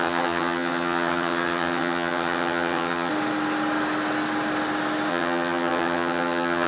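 Steady machine hum: an even hiss with a constant mid-pitched tone that holds unchanged throughout.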